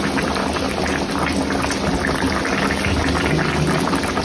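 Thick oxtail stew gravy simmering in a pan, bubbling with many small pops, and a single click right at the start.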